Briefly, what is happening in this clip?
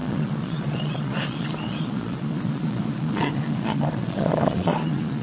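Two dogs play-wrestling at close range, one pinned on its back and mouthing at the other: scattered short dog noises.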